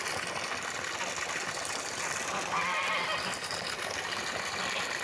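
Steady rush of water running into the pond from its pressure-filter return, with a short pitched call about two and a half seconds in.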